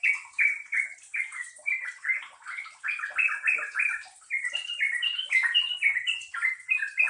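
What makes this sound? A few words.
bulbul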